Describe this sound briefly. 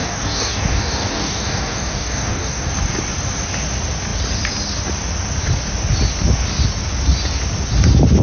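Outdoor ambience.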